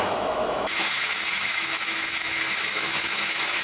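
Electric arc welding on a steel axe head: a steady hiss from the welding arc that starts about a second in.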